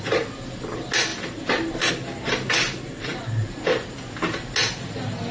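A kitchen utensil clinking and knocking against a dish about nine times at an uneven pace, while working a sticky granola-bar mixture.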